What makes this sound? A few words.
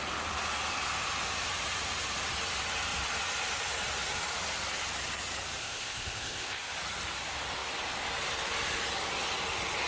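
car engine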